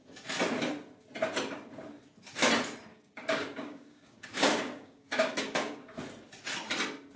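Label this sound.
tractor engine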